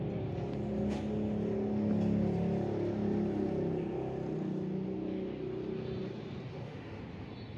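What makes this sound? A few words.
vehicle engine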